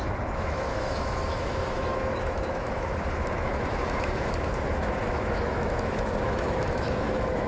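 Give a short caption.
Steady low rumble and hiss with faint humming tones while a topwater lure is retrieved.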